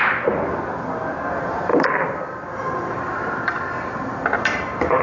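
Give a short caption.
Pool shot.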